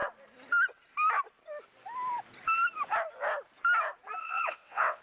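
Harnessed sled-team huskies barking, yipping and whining in a quick, continuous string of short calls, some with a rising and falling whine.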